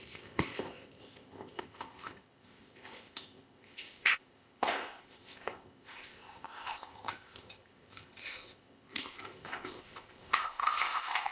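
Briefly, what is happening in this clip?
Small plastic slime and clay containers being handled and opened, with irregular clicks, taps and rustles.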